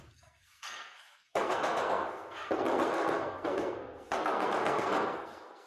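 Stiff broom sweeping grit and dried tile adhesive off a concrete subfloor, close by: three strokes, about a second each, starting about one and a half seconds in, each a rapid rattling scrape that starts sharply and fades.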